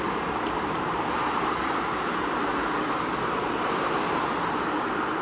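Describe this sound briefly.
Steady, even rushing background noise that holds at one level throughout, with a few faint small clicks.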